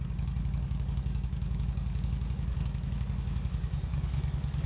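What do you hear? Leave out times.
Motorcycle engine running close to the microphone while riding, with a steady low exhaust note.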